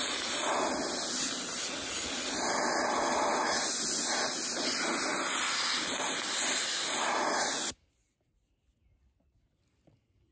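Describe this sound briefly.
Harbor Freight gravity-feed hand-held soda blaster spraying regular baking soda on compressed air against a rusty steel wheel.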